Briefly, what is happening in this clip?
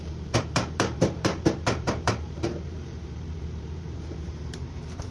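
Steady low hum of kitchen equipment.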